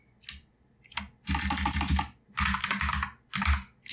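Typing on a computer keyboard: a couple of single clicks, then three quick runs of rapid keystrokes.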